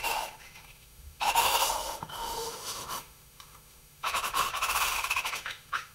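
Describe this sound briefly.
Slime squeezed out of the neck of a balloon into a dish of slime, making wet, crackly squelches in several bursts.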